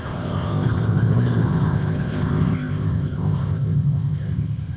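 A motor vehicle engine running off-camera with a steady low hum, growing louder about a second in and fading toward the end, as if passing by.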